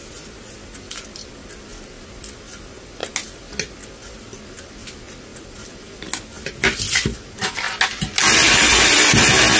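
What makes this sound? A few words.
hand mixer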